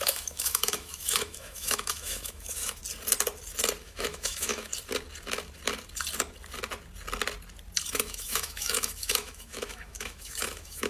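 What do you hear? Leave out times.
Thin sheets of hard clear ice being bitten and crunched in the mouth: a dense run of sharp, crackling crunches with a few brief lulls.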